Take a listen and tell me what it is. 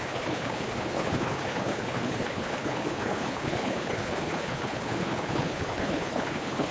Larrun Riviere close distance
Rivière près de La Rhune, pays basque.
Distance moyenne.
River next to Larun, basque country. Med. distance
Sound Devices 633/Schoeps MSTC64 ORTF